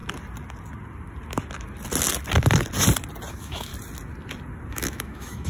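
Zucchini leaves and stems rustling and crackling as they brush against the phone, with scattered clicks and a louder burst of rustling about one and a half to two and a half seconds in.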